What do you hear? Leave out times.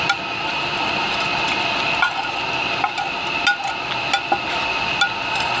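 A metal utensil scraping and clicking against a ceramic plate as cooked chicken is pushed off it into a stainless steel pot, about ten sharp clicks at uneven intervals. Under them runs a steady hiss.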